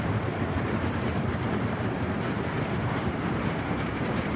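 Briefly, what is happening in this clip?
Kiddie-ride train running around its small circular steel rail track: a steady noise of wheels on the rails.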